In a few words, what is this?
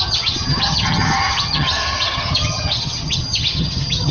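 bird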